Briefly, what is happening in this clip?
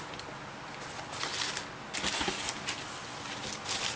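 Tissue wrapping paper rustling in a cardboard shoebox as a pair of basketball shoes is lifted out and set down, in several short bursts.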